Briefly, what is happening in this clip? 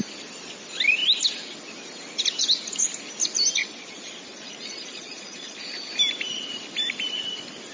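Songbirds singing: quick runs of short chirps and trills, coming in bursts with brief pauses between them.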